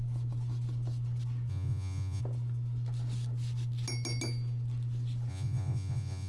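Three quick ringing clinks of glass a little past halfway, over a steady low electrical hum.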